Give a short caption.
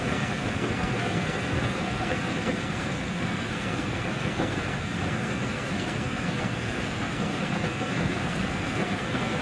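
Steady rain falling without a break, an even hiss with a faint steady hum beneath it.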